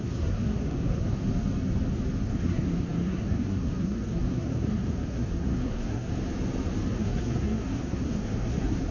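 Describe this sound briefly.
Muni N Judah light rail car running, a steady low rumble and hiss heard from inside the car.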